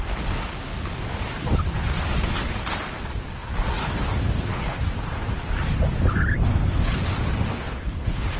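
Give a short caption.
Skis hissing and scraping over spring snow under heavy wind noise on a GoPro Hero5 Session's microphone.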